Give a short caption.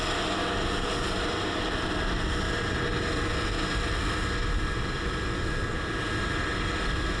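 Tracked rice combine harvester running, its diesel engine steady under load as it drives.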